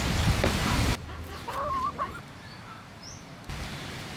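Knife work on a wooden board, with two sharp knocks in the first second. A chicken clucks briefly about two seconds in, against outdoor background noise.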